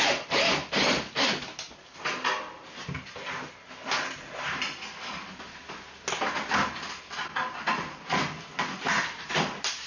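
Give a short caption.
Cordless drill driving screws through ribbed tin wall panels into the wood framing behind, in many short bursts with brief pauses between.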